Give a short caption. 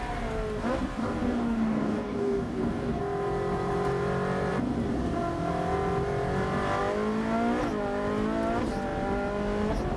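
Ferrari Challenge race car's V8 engine heard from inside the cockpit at racing speed, its pitch repeatedly climbing as it revs up through the gears and dropping on braking and downshifts.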